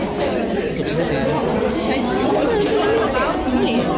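Several people talking at once: a steady babble of overlapping voices in a room.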